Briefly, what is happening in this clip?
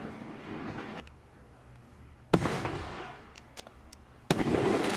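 5-inch consumer canister shell fireworks firing one after another.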